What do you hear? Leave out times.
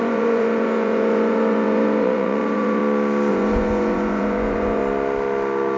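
Sentry 15V1T outdoor warning siren sounding a steady, unbroken tone at full speed: the Alert signal of a tornado siren test, with the siren running healthy.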